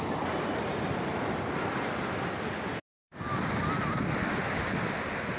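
Ocean surf breaking and washing up a sandy beach, with wind buffeting the microphone. The sound cuts out completely for a moment about halfway through.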